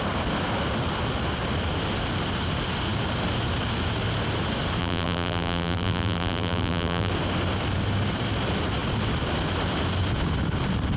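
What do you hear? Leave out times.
Steady rush of freefall wind buffeting a skydiver's helmet-mounted camera microphone, a constant hiss over a deep rumble.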